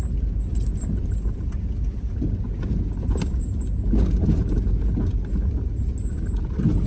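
Steady low rumble of a vehicle on the move, with a few sharp knocks and rattles over it, the loudest just before the end.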